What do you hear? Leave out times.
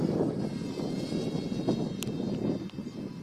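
Electric motor and pusher propeller of a Multiplex Funjet Ultra model jet whining high overhead.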